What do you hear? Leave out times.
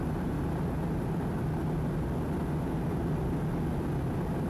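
Steady cabin noise inside a Boeing 717 airliner during descent: a constant rush of airflow over a low, even drone from its tail-mounted Rolls-Royce BR715 turbofan engines, with a few faint ticks from the cabin.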